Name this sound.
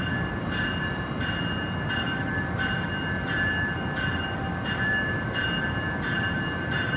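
locomotive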